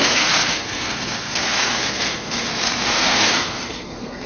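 Tissue paper rustling and crinkling as it is handled and pulled out of a gift, dying down near the end.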